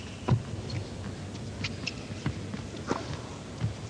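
Tennis rally: the ball is struck by racquets and bounces on the court, giving a few sharp knocks spaced about half a second to a second apart.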